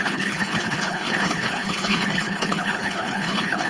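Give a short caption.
Monsieur Cuisine Connect food processor's motor running steadily in its kneading program, working bread dough in the bowl without pausing.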